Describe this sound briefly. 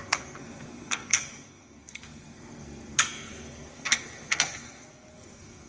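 Metal toilet-stall door latch being worked by hand: a string of sharp, irregular clicks and clacks, some coming in quick pairs.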